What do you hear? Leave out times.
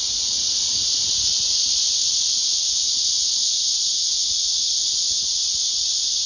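Male cicadas singing.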